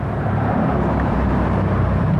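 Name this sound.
vehicle engine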